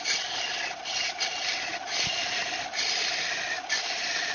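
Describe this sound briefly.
A hand-held turning tool cutting into a large log spinning on a wood lathe.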